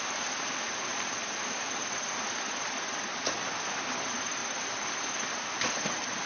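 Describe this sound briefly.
Steady rushing of a rainforest stream.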